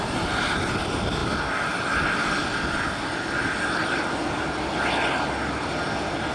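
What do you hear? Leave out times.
Airbus A319 jet airliner taxiing, its twin turbofan engines running at low taxi power: a steady rushing noise with a faint whine.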